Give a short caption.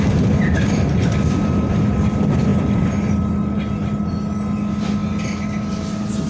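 MAZ-105 city bus heard from inside while under way: a steady engine and road rumble with frequent knocks and rattles from the body and fittings.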